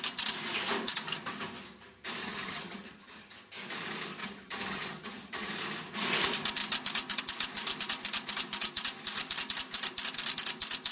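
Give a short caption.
NEC NC100 crossbar telephone exchange working: relays and crossbar switches clattering in rapid runs of clicks as calls are set up, with a couple of brief lulls.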